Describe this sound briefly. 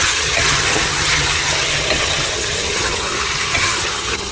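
Sliced onions and whole spices sizzling in oil in an aluminium pot, stirred with a wooden spoon that clicks against the pot now and then.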